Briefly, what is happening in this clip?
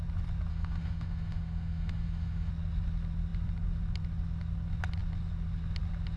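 Car cruising at steady speed on a highway, heard from inside the cabin: a steady low drone of engine and tyre rumble, with occasional small clicks and rattles.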